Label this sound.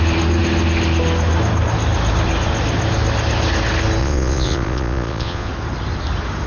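cricket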